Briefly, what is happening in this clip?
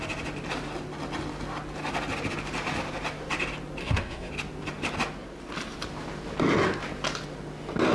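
Bristle paintbrush scrubbing oil paint onto a stretched canvas: faint scratching throughout.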